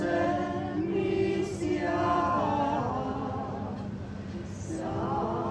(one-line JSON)
{"title": "trg bana josipa jelacica, cafe", "date": "2010-06-10 21:02:00", "description": "we\ne having a drink when the 8 people at the next table show their choral talent, this was done during the sitting down part of our EBU Radio Drama workshop sound walk with Milos", "latitude": "45.81", "longitude": "15.98", "altitude": "134", "timezone": "Europe/Zagreb"}